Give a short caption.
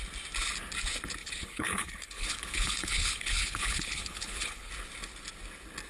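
Footsteps in snow and bare branches brushing against the camera and clothing, over a low rumble of wind or handling noise on the microphone.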